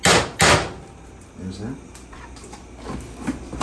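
A metal spoon knocked twice against the rim of a frying pan: two sharp clinks about a third of a second apart near the start.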